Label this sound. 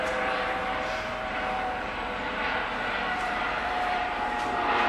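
engine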